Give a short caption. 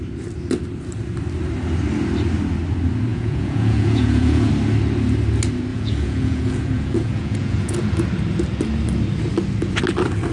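A leather sling bag being handled: a few sharp clicks from its metal hardware.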